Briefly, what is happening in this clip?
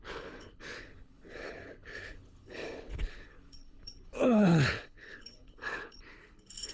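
A rock climber breathing hard in quick, regular breaths while jamming a crack.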